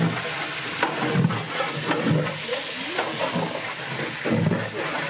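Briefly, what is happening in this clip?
Chopped okra sizzling as it fries in a large aluminium pot, with a steady hiss throughout. A long metal spatula stirs it, scraping and clinking against the pot at irregular moments.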